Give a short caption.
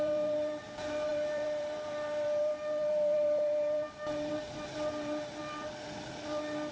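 CNC wood router running: the spindle whines at a steady pitch while the bit carves a relief pattern into a wooden panel, over a hiss of cutting. The whine fades briefly now and then as the cutter moves along its path.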